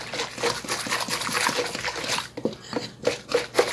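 Wire whisk beating a thin chickpea-flour batter in a stainless steel bowl: quick, wet strokes, the wires ticking against the metal.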